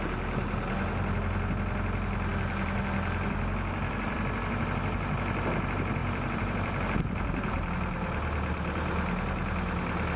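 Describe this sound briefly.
Atlas 1504M wheeled excavator's diesel engine running steadily while the boom and bucket are worked hydraulically, its low note shifting a little at times as the hydraulics take load.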